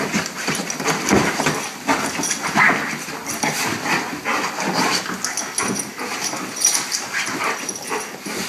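Two dogs, one small and one large, play-fighting: short whiny dog vocalizations and snuffling breaths come in irregular bursts amid scuffling on the bedding, the loudest about a second in.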